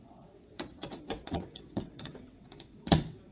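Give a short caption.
Snap Circuits plastic parts being handled, pressed together and set down on the clear plastic base grid: irregular sharp clicks and taps.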